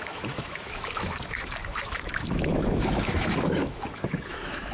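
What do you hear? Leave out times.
Open-ocean water sloshing against a plastic fishing kayak's hull, with wind buffeting the microphone.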